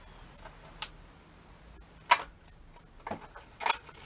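Scissors snipping a few separate times, cutting open a small mystery pin box, with the loudest snip about two seconds in. Lighter clicks and rustling of the packaging follow near the end.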